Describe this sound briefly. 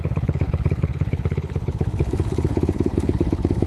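Honda Monkey 110's single-cylinder four-stroke engine running steadily at low revs, a fast even pulsing that holds through.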